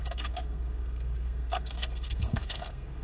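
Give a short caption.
Metal utensils clinking against a frying pan and plate, with clam shells knocking together, as spaghettini with clams is plated: many short sharp clicks at irregular intervals. A steady low hum lies underneath.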